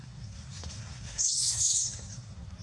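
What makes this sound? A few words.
monkey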